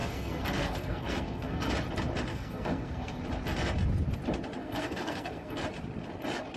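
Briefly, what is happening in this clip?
Semi-trailer landing gear being cranked up by hand: a steady run of clicks and rattles from the crank and its gearing, with two low thumps along the way.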